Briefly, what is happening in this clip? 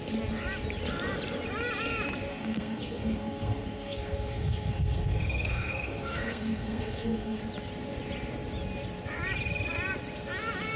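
Birds calling in dry bush: clusters of quick, arched chirps and a few short whistled notes, over a steady high hiss.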